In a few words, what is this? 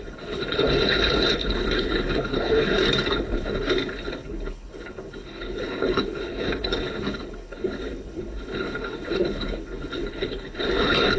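sailboat rigging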